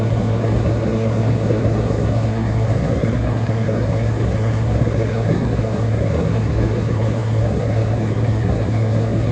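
Light aircraft's engine and propeller droning steadily in flight, heard inside the cockpit: an even low hum with rushing air noise over it.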